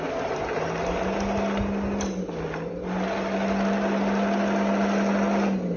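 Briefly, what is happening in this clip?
1/16-scale RC Maus tank driving and turning on a hard floor: its electric drive motors and gearboxes whir over a steady hum.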